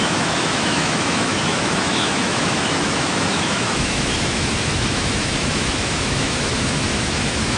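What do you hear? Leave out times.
Steady rushing of a forest valley stream, an even wash of water noise that shifts slightly in tone a few times.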